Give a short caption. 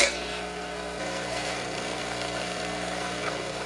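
A few clicks and knocks as the portafilter is fitted to a DeLonghi espresso machine.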